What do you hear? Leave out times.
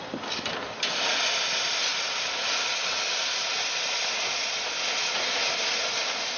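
Steam hissing loudly and steadily from a narrow gauge steam locomotive, escaping at track level.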